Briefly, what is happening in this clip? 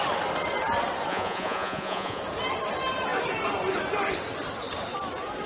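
A basketball bouncing on a hardwood court during play, over the chatter of spectators in a large gym.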